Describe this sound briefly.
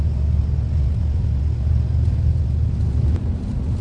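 Heavy goods truck driving along a highway, heard from the cab as a steady low rumble of engine and road noise.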